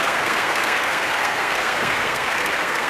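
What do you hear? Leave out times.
Audience applauding.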